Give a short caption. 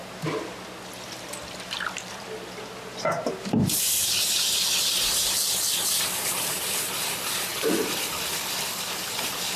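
Water splashing as gloved hands work sea squirt pieces in a bowl.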